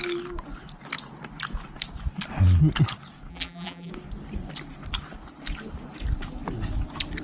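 A person biting into and chewing food close to the microphone: irregular short, sharp crunching clicks throughout, interrupted by a few spoken words about three seconds in.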